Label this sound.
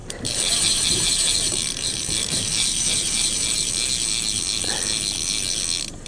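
fishing reel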